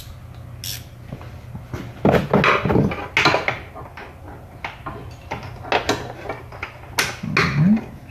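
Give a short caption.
Hand tools clicking and clinking against metal in irregular bursts while the rear suspension bolts are snugged up, not yet torqued.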